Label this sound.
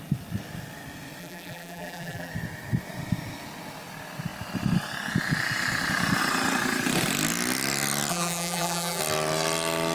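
model airplane engine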